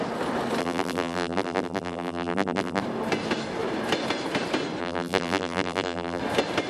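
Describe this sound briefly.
Freight train of tank wagons rolling past at close range, its wheels clacking over the rail joints in a steady, repeating rhythm over a continuous rumble.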